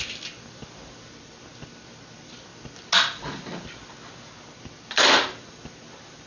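Multi-pump air rifle on a low, two-pump charge being worked and fired. A few clicks come at the start, then a sharp crack about three seconds in and a louder crack about five seconds in.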